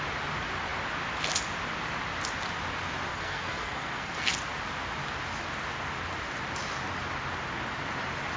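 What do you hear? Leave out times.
Steady outdoor background hum, like distant road traffic, with four brief sharp clicks spread through it.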